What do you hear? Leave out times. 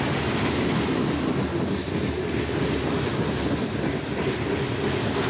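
Covered hopper cars of a freight train rolling past close by: a steady, loud rumble of steel wheels on rail with a running clickety-clack of wheels.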